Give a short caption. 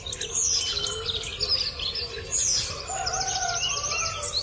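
A chorus of many birds singing and chirping at once, short sharp chirps and whistled phrases rising and falling over a steady low background hiss.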